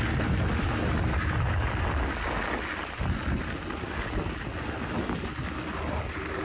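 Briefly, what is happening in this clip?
Wind rushing over the microphone while a mountain bike rolls along a dirt trail.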